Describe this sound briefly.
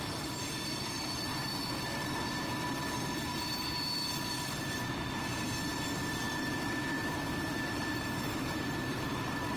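Freight train of loaded trash cars rolling past: a steady rumble of wheels on rail, with several steady high-pitched squeals from the wheel flanges grinding around the sharp curve.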